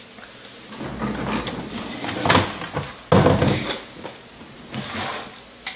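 Rustling and a few knocks from things being handled on a table, the loudest knock about halfway through.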